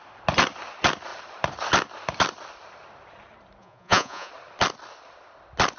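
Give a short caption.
Rapid handgun shots, many in quick pairs and fast strings, with short pauses between strings. This is a competitor shooting a USPSA stage.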